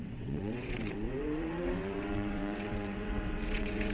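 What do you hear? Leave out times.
Jet ski engine at speed.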